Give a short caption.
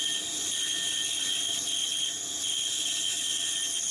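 Pégas fine-cut band saw running and cutting through a thick block of wood, with a dust-extraction vacuum running alongside as a steady whine. The cutting noise dips briefly a few times as the workpiece is turned.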